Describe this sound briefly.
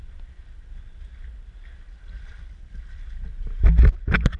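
Steady low rumble of wind and surf on an action camera's microphone.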